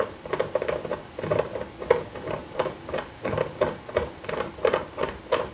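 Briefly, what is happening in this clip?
Small T-handle being screwed by hand into a clear plastic door panel.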